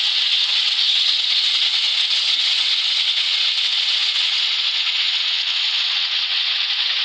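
Chicken steaks frying in hot oil in a pan: a steady crackling sizzle.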